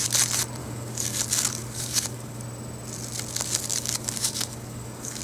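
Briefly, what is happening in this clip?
Fingertips brushing and rubbing through the petals of a fresh flower bouquet of carnations and papery statice, giving soft, crisp rustling and crinkling in short, irregular bursts.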